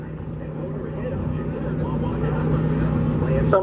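Small single-cylinder mini bike engine running as the bike rides closer, steadily getting louder.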